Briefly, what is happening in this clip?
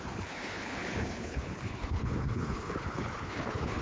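Surf breaking on a beach.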